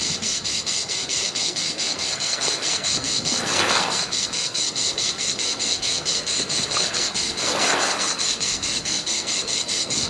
Marseille, France - Marseille Veyre - calanque - ambiance
Marseille
Parc National des Calanques de Marseille-Veyre
Ambiance
Provence-Alpes-Côte dAzur, France métropolitaine, France, 21 August 2021